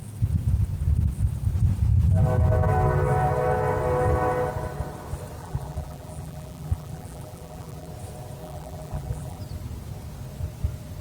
Soundscapes > Urban
Distant Train
A train bellowing in the distance. Some natural sounds can be heard as well. Recorded in southern Ohio.